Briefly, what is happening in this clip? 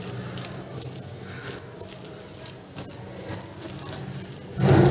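Spoon stirring thick gram-flour batter in a steel bowl.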